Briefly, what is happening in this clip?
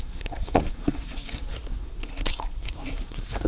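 Close-miked biting and chewing of a soft cream-filled mochi cake, with many short, irregular mouth clicks and smacks.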